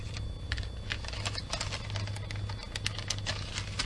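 Small resin diamond-painting drills clicking against a plastic drill tray as they are poured out and handled: a run of quick, light, irregular clicks over a low steady hum.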